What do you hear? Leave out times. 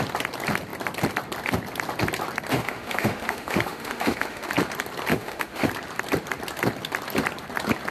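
A crowd applauding steadily while a squad of soldiers marches on stone paving.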